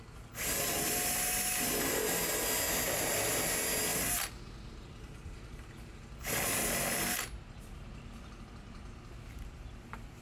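Cordless drill spinning a spin flare tool against the end of a copper refrigerant line, friction-forming a new flare on the tubing. It runs steadily for about four seconds, stops, then gives one short burst of about a second.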